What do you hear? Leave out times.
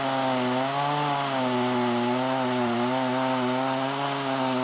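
STIHL two-stroke chainsaw running at full throttle while cutting into a tree trunk, its engine pitch dipping and recovering again and again as the fresh chain bites into the wood.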